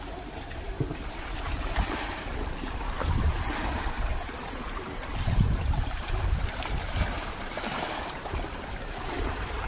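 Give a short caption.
Small waves lapping against a lakeshore, with wind buffeting the microphone in a low rumble that swells and fades.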